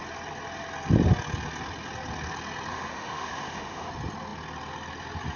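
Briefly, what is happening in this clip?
Farm tractor's diesel engine running steadily as it pulls a tine cultivator through a flooded paddy.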